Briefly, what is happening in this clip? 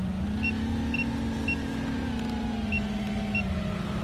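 FPV quadcopter's brushless motors and propellers buzzing in flight, heard from on board. The pitch swells and dips with the throttle.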